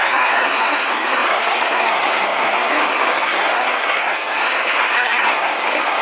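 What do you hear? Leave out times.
Steady loud rush of wind over a camera microphone that is flying fast down a mountainside, following a speed rider.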